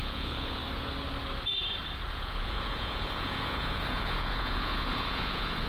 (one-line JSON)
{"title": "尖豐公路, Sanyi Township, Miaoli County - At the corner of the road", "date": "2017-02-16 11:45:00", "description": "At the corner of the road, Traffic sound, Helicopter flying through", "latitude": "24.42", "longitude": "120.77", "altitude": "263", "timezone": "GMT+1"}